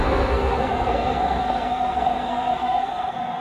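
A steady mechanical rumble with a constant whine above it, which slowly fades.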